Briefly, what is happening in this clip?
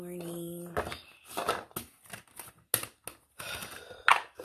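A woman's wordless voice.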